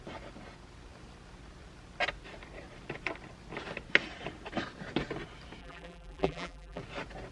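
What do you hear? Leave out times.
Hands fitting plastic screw caps onto a plastic overhead sunglass holder: a run of irregular small clicks and taps with handling rustle.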